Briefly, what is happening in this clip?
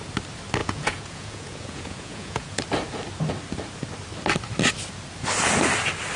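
Light handling noises from a cardboard box held in the hand: scattered sharp clicks and taps.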